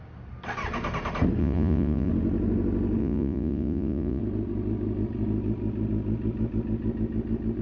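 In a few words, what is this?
motorcycle engine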